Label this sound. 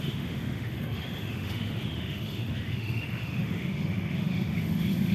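magpie-robin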